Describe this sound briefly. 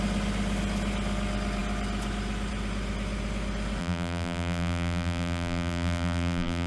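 Hyundai Robex 235 LCR-9 tracked excavator's diesel engine idling steadily.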